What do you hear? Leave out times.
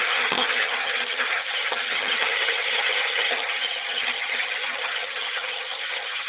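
Fish seasoned with turmeric and salt frying in hot oil: a dense, steady sizzle that slowly grows quieter.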